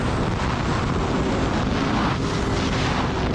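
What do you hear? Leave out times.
Kawasaki Ninja ZX-10R's inline-four engine running at a steady highway cruise. Its drone is half buried under loud wind rush on the microphone.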